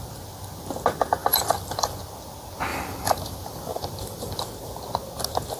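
Light clicks and rattles of a chainsaw chain and guide bar being handled and fitted onto a Stihl chainsaw, with a quick cluster of clicks about a second in and scattered single clicks after.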